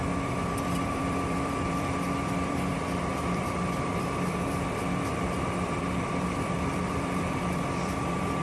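John Deere 7R 310 tractor's diesel engine idling with a steady hum, with a few faint clicks near the start.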